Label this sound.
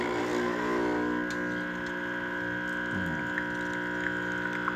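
espresso machine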